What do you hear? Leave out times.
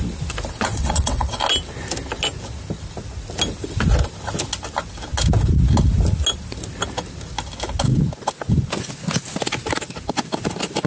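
Light metallic clinks and rattles of battery cable clamps and hardware being handled while a car battery is fitted.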